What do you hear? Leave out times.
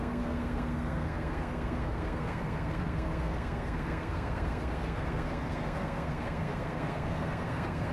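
Loud, steady drone of a container ship's engine room machinery, with a constant low hum and no break or change.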